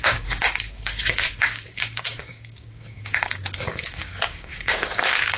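Plastic pouch of frozen-solid yukgaejang crinkling and crackling as it is handled and turned over, in a run of irregular crackles with a short lull about halfway.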